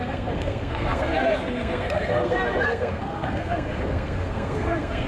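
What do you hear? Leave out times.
Voices and chatter of players and onlookers around a cricket ground.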